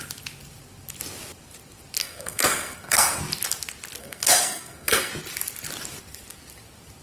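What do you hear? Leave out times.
Hands squeezing and kneading sticky slime full of foam beads.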